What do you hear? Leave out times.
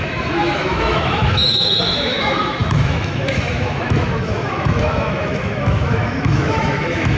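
A basketball bouncing on a gym's hardwood floor, irregular low thumps that echo in the large hall, over indistinct voices of players and spectators.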